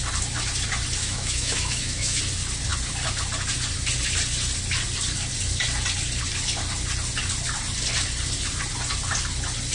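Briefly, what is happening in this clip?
Kitchen sink tap running while a measuring cup is washed by hand, a steady splashing hiss with a few faint clinks.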